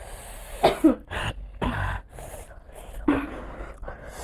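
Two women coughing, clearing their throats and breathing out hard in a string of short breathy bursts, from the burn of hot green chilies.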